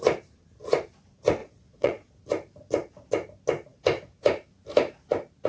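Kitchen knife chopping peeled potatoes into small cubes, each stroke knocking on the cutting board. About fourteen even strokes quicken from about two a second to about three a second, then stop about five and a half seconds in.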